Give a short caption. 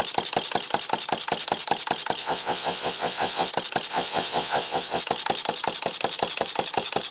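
Stover/Duro AC 1/2 HP single-cylinder antique stationary engine running steadily, with an even, rapid beat of firing strokes.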